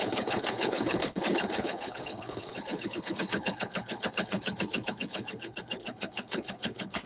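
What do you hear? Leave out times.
Pfaff sewing machine running continuously in free-motion quilting, the needle going through the quilt in rapid, even strokes.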